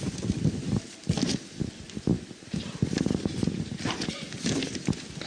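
Handheld microphone handling noise: quiet, irregular knocks and rustles, with faint voices in the background.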